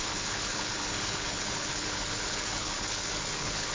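Churros deep-frying in hot oil in a small pan, a steady, even sizzle.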